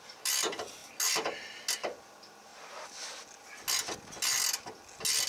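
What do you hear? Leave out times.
Socket ratchet wrench clicking as the lower bolt of a pickup's rear shock absorber is worked loose. Scattered strokes come first.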